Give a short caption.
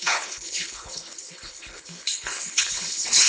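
Long slotted metal spatula scraping and clinking irregularly against the inside of an aluminium pressure cooker while stirring chopped onions and green capsicum frying in butter.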